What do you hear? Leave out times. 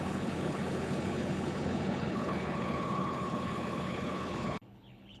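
Ruilong rice combine harvester running under load.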